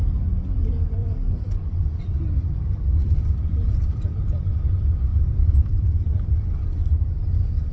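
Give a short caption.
Steady low rumble of a moving bus, engine and road noise heard from inside the passenger cabin.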